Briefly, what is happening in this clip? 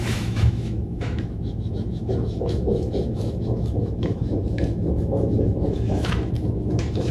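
A small hand tool rubbing and scraping in short, irregular strokes over a rub-on transfer laid on an MDF frame, burnishing the transfer onto the wood.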